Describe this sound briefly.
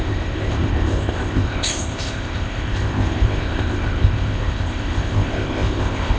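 Freight train cars rolling steadily past on the rails, a continuous heavy rumble of wheels on track.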